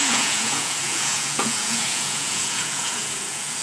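Room-temperature milk poured into hot roasted semolina, sugar and milk powder in a pan, sizzling and hissing as it is stirred with a spatula. The hiss slowly fades, with one light tap about halfway through.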